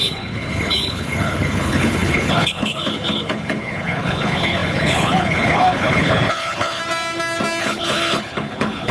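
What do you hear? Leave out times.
Busy bus-stand street noise: several vehicle horns honking again and again, some as long held blasts, over running engines and the chatter of a crowd.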